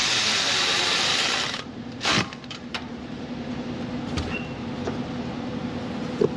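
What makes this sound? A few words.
power ratchet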